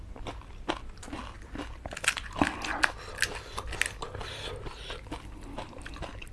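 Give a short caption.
Close-miked eating of pani puri: crisp fried puri shells filled with spiced water crunching and cracking between the teeth, with chewing in between.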